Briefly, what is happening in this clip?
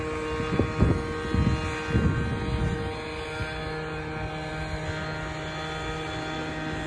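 Riding lawn mower engine running at a steady drone.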